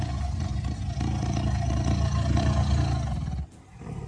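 White tiger giving a long, low, pulsing growl, which breaks off about three and a half seconds in and starts again just before the end.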